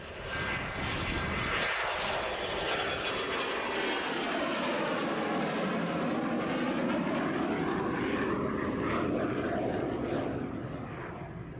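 Twin Honeywell TFE731 turbofans of a Textron AirLand Scorpion jet at takeoff power as it lifts off and climbs past. The jet noise swells about half a second in, holds loud with a sweeping shift in tone, then fades near the end as the jet climbs away.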